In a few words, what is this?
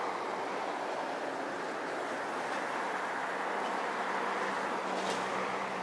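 vehicle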